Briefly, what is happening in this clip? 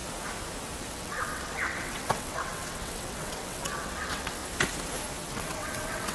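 A few short, harsh animal calls in the open air, with two sharp clicks between them.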